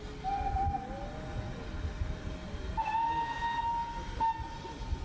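Steam locomotive's whistle: a short blast about half a second in, then a longer blast starting a little after two and a half seconds in.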